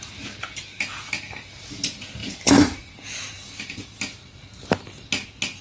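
Metal scissors handled and snipping crochet yarn: a few light clicks, with one louder clack about two and a half seconds in.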